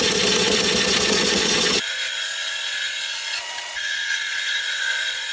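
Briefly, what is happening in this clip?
Turning tool cutting the outside of a spinning live oak bowl blank on a wood lathe: a steady scraping hiss of the cut over the running lathe.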